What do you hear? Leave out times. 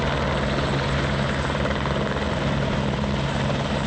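Light helicopter approaching and landing: a steady rotor beat and engine noise that grow louder as it comes close.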